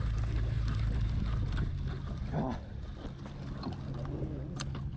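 Small boat's outboard motor running steadily at idle, a low even hum. There is a brief louder sound about two and a half seconds in and a few light clicks near the end.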